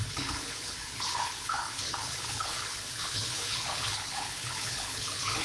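Water running steadily from a tap into a sink, turned on just after the start and off at the end.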